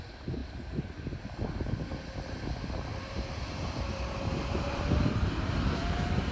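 Airbus A321neo's Pratt & Whitney geared turbofan engines spooling up for the takeoff roll. A whine climbs steadily in pitch over the second half while the jet noise grows louder.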